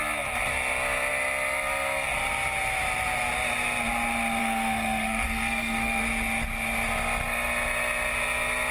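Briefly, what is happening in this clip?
Sport motorcycle engine heard from an onboard camera, its note rising and falling with the throttle through the bends, with a few gear changes, over steady wind noise on the microphone.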